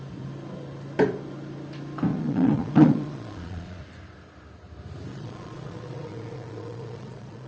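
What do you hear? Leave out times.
A steady low motor hum.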